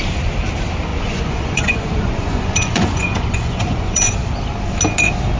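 Drinking glasses clinking as they are handled and set down: several sharp, scattered clinks, each with a short ring, over a steady low background rumble.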